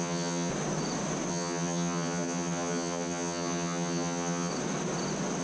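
Insect chorus: a steady high drone with a short, higher chirp repeating about every half second.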